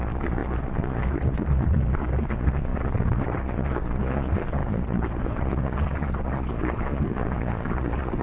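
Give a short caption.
Steady, loud wind rushing over the microphone of a vehicle moving at speed along a road, with the rumble of the moving vehicle underneath.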